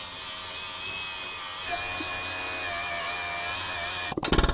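Small cordless angle grinder with a grinding disc biting into rusty steel frame rivets, a steady grinding noise with a high whine that sags slightly under load partway through. Near the end it cuts off and a pneumatic air hammer starts rattling rapidly against the frame.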